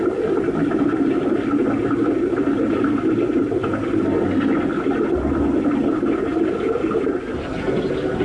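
Water running in a steady, unbroken rush.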